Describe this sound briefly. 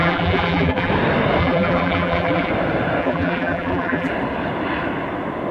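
Airbus A400M's four TP400 turboprop engines and propellers droning as the transport passes low on landing approach.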